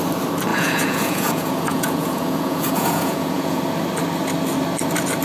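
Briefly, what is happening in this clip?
Small metal file scraping gently back and forth between the contacts of an old garage door opener's magnetic relay, filing dirt off the contact surfaces. A few sharp small clicks stand out.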